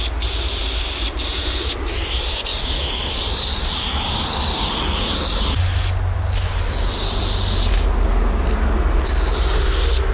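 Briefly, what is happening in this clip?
Aerosol spray-paint can hissing in long bursts as lines are sprayed onto a brick wall.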